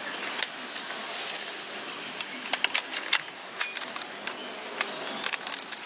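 Hard plastic clicks and rattles from a toy multi-barrel dart blaster being handled, with irregular sharp clicks coming more often from about two seconds in.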